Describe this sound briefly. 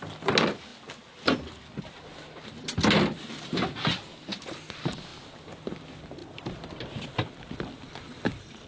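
Irregular knocks and thuds around a small boat's cabin and deck as people move about, about a dozen of them.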